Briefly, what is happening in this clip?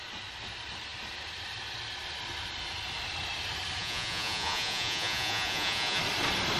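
Caledonian Railway 0-4-4T steam tank locomotive No. 419 approaching and working steadily, its exhaust beats growing louder.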